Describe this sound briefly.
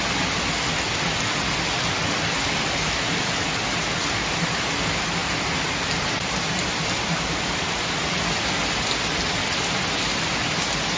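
Steady rain falling on forest trees: an even, unbroken hiss with a few sharper drop taps here and there.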